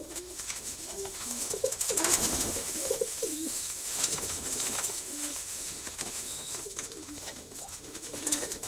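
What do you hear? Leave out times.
A flock of domestic pigeons cooing continuously, many overlapping calls at once.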